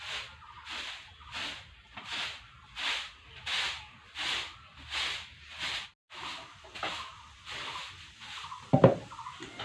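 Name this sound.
broom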